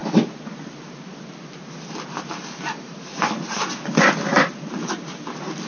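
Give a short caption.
Scattered soft knocks and rustles.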